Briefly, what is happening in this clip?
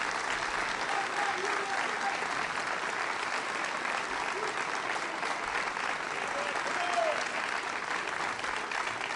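A large indoor crowd applauding steadily, with voices calling out over the clapping.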